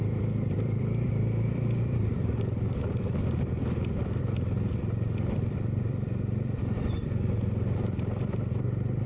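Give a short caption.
Bajaj Dominar 250's single-cylinder engine running at low road speed on a rough gravel track, its pitch rising and falling a little with the throttle. Scattered clicks and rattles come through as the bike rides over the stones.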